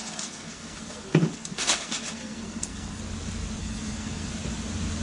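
Plastic Ziploc bag rustling as tofu pieces are handled in seasoned flour, with a single knock about one and a half seconds in. From about halfway a low rumble comes in and grows steadily louder.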